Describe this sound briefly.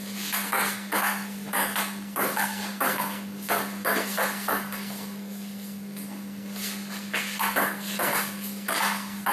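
A table tennis ball clicking off the paddles and table in quick rallies, about five bursts of rapid clicks separated by short pauses, over a steady low hum.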